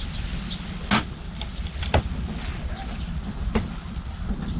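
Metal parts of a magnetic welding holder, a steel plate and ring magnet, clicking as they are handled and set down: three short clicks, the loudest about a second in, over a low steady background noise.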